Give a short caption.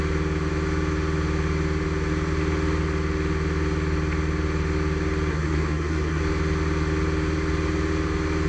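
Light aircraft's engine and propeller droning steadily in flight, heard inside the cabin.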